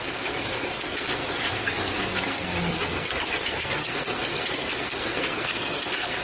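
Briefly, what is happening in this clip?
Copic alcohol marker nib stroking across sketchbook paper: faint, quick scratchy strokes and ticks over a low steady room hum.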